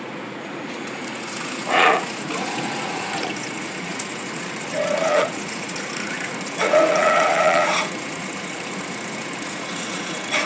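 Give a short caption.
Hurco BMC 20 CNC vertical machining center milling: a face mill cutting a workpiece under coolant, a steady noisy machining sound with a few sharp clicks.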